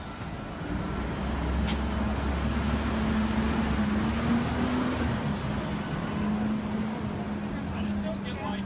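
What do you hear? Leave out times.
Street traffic noise: a steady low rumble of passing vehicles.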